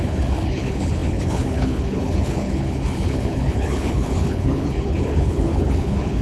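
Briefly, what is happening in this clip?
Long train of empty steel ore wagons rolling past close by, their steel wheels running on the rails with a steady clatter that does not change.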